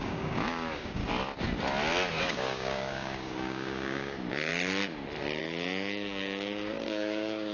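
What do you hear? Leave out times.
Engine of a small off-road utility vehicle running along a gravel road. Its note dips and climbs again several times as the throttle eases and opens, with gravel and wind noise underneath.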